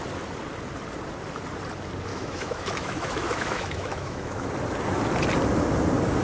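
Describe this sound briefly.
Ocean waves breaking on a shore.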